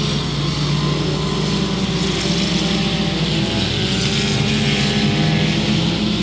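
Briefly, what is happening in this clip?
A pack of front-wheel-drive race cars running hard around a dirt oval, their engine notes wavering up and down as they go through the turns.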